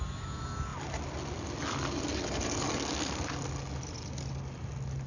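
Small electric RC airplane's motor whining faintly, then winding down about half a second in as the throttle is cut for landing. The plane then touches down and its wheels rattle and roll on asphalt, with a sharp clack about two and a half seconds in.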